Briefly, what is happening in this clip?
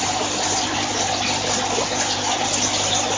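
Aeration bubbling in a fish tub: air bubbles rising from two underwater outlets and breaking at the surface in a steady trickle, over a low steady hum.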